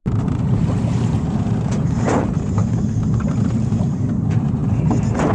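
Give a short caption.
Sailboat under sail: a steady rush of wind and water along the hull.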